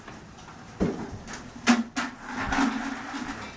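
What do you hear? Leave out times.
Indistinct voices of a small group in a room, with a few sharp knocks.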